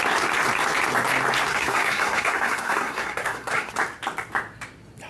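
Audience applauding, the clapping thinning out over the last couple of seconds to a few scattered claps and stopping about four and a half seconds in.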